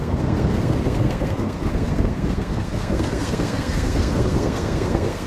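A pack of two-stroke racing kart engines running on track as the karts pass through a corner, heard through heavy wind noise on the microphone.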